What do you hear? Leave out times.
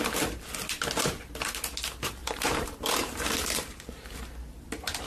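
Hands rummaging through a box of wrapped Japanese candies, close to the microphone.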